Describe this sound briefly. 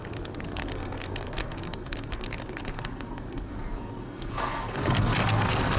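Road and engine noise heard from inside a moving car, with light rattling clicks.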